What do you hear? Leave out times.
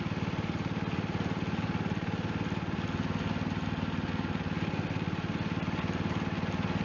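A vehicle's engine running steadily at a constant speed while it is driven along, an even drone with no change in pitch.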